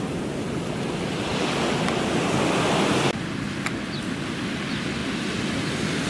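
Steady rush of sea surf washing on the beach, mixed with wind on the microphone. The sound drops out for an instant just after the start, and about three and a half seconds in it changes abruptly to a slightly softer wash as the recording cuts.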